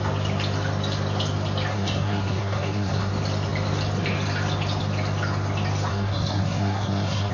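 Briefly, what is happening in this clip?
Aquarium equipment running: a steady low electric hum under continual small drips and bubbling of water in the tank.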